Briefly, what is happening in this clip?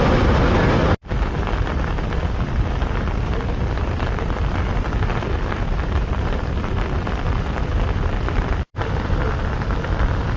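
Steady, loud rushing of floodwater pouring through the open gates of Rawal Dam's spillway, with rain falling, broken by a few brief gaps.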